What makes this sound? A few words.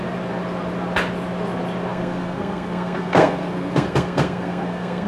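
handling noise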